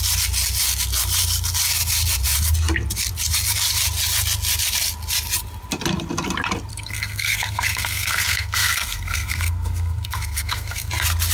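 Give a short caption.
A stiff-bristled hand brush scrubs small wet plastic parts in quick back-and-forth strokes, in runs broken by a few short pauses, over a steady low hum.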